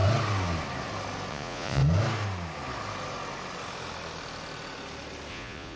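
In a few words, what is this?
car engine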